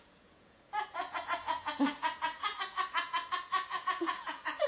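A person laughing hard in a long run of rapid, evenly spaced bursts, starting about a second in after a brief lull.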